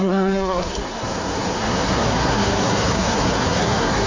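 A bumblebee buzzing for about the first second, then the steady rush of flowing river water.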